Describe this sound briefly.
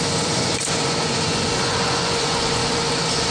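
Steady hum of uPVC window-making machinery running, with a constant tone and a couple of light clicks.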